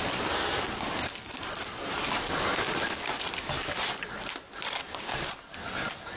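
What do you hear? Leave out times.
Craft knife slitting the plastic wrapping and tape of a cardboard parcel: irregular scratchy cutting strokes with crinkling and tearing of the plastic.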